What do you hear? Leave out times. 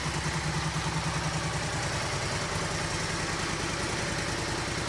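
Aprilia RST1000 Futura's 998 cc V-twin idling steadily.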